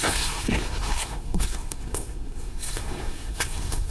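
Pages of a large hardcover art book being turned by hand: paper rustling, with several short crisp snaps and ticks.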